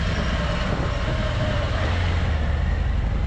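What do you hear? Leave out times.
A car driving: a steady low engine and road rumble.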